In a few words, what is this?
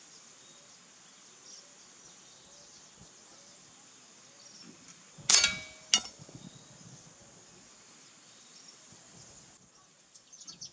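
air rifle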